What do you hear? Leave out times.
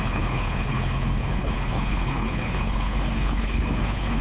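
Semi-truck's diesel engine running under way with road noise, heard from a camera mounted on the back of the rig.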